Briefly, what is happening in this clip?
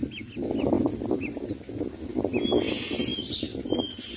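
Common myna nestlings giving harsh, hissy begging calls in short bursts about a dozen times while being fed at the nest, over a steady rustling of twigs and small repeated chirps.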